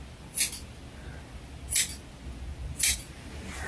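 Three sharp snips of a hand grooming cutter at a Yorkshire Terrier's foot, about a second apart.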